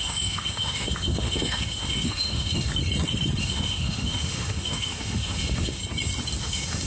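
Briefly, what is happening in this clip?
Horse's hooves clip-clopping unevenly on stone paving over a steady low rumble, with a faint steady high-pitched ringing.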